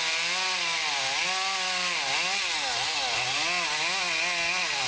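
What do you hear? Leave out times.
Gas chainsaw at full throttle cutting into a thick tree trunk, its pitch dipping and recovering as the chain bogs in the wood.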